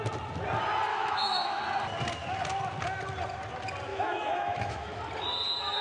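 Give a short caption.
Handball bounced on an indoor court during play, with players and bench shouting throughout.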